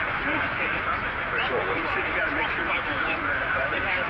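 Indistinct chatter of many people talking at once, with several voices overlapping and no single clear speaker.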